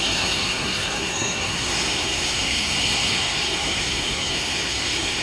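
Cable tray roll forming line running, a steady mechanical noise heard as an even hiss with faint high steady tones.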